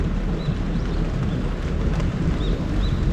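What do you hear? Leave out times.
Steady outdoor ambience: an even hiss of light rain on wet ground over a low wind rumble on the microphone.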